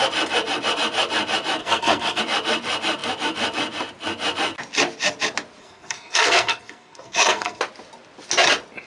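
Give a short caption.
A hand backsaw cutting a wooden strip held in a vise.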